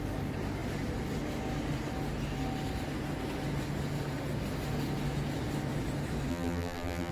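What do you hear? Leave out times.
Steady low mechanical hum under a constant hiss: the ambience of a large railway station hall.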